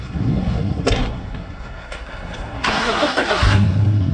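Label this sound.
truck engine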